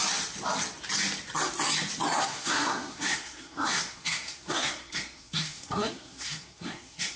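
Puppy growling and yapping in quick short bursts, over and over, while play-fighting with a cat.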